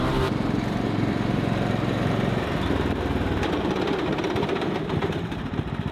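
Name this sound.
garden tractor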